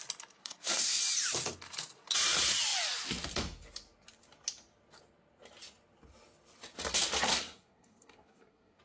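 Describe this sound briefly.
Small cordless electric screwdriver running in about five short bursts, its pitch falling as it spins down, driving screws out of a Roomba's plastic housing. Before the bursts, light clicks and knocks of plastic parts being handled.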